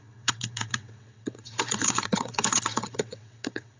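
Typing on a computer keyboard: a few separate keystrokes, then a quick run of keys from about one and a half seconds in.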